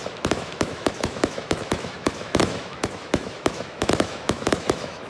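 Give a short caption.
Fireworks display.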